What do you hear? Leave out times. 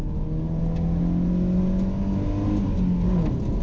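Rally car engine heard from inside the cabin, driven hard on a gravel stage: its pitch climbs under acceleration and drops at each gear change or lift, over and over.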